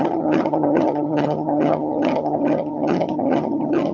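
Electric domestic sewing machine stitching a zigzag satin-stitch test line on scrap fabric, running steadily with a regular beat of about four needle strokes a second.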